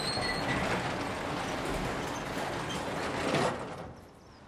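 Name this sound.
garage door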